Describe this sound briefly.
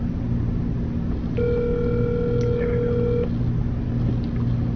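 Telephone ringback tone heard through a phone's speaker.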